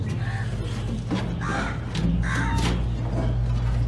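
Crows cawing, about three harsh calls a second or so apart, over a steady low hum and a few light clicks.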